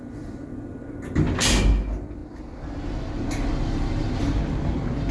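Old 1986 passenger lift: a steady low hum, a heavy mechanical clunk about one and a half seconds in, then the hum grows louder, with a second, smaller clunk near the end.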